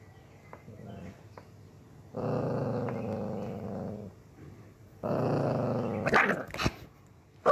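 Miniature pinscher growling in two long, low rumbles, then a few sharp barks near the end.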